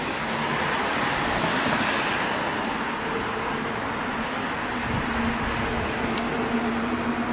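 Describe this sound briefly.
Lamborghini Diablo VT 6.0 SE's 6.0-litre V12 running while the car stands still.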